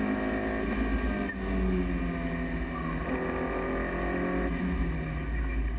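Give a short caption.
Lotus Elise S1's mid-mounted 1.8-litre Rover K-series four-cylinder engine at full speed on track, heard inside the cabin. The revs climb and fall repeatedly, with several sharp breaks at gear changes, over steady road and wind noise.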